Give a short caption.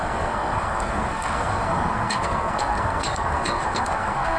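Small twig fire in a titanium wood stove, freshly lit with wood wool, giving sparse sharp crackles and pops over a steady rushing hiss of background noise.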